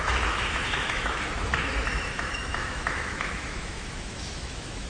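A few people clapping in a large echoing sports hall, the clapping trailing off after about three seconds.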